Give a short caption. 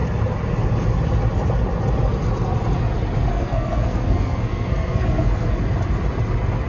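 Steady road and engine noise inside a moving car's cabin, mostly a low rumble of tyres and engine.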